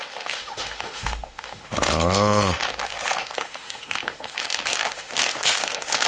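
Crinkling and rustling as a dog noses and digs through the bedding on a sofa, the crackles getting busier toward the end. A short low vocal sound, rising and falling, cuts in about one and a half seconds in.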